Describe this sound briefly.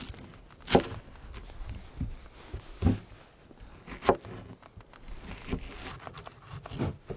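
Kitchen knife chopping onion on a plastic cutting board.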